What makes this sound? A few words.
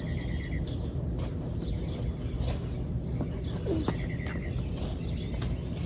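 bird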